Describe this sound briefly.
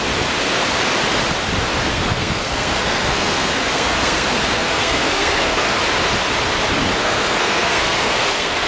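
Storm waves breaking and rushing onto a lake shore in a gale, with strong wind gusts buffeting the microphone in a low, uneven rumble. The rush is steady.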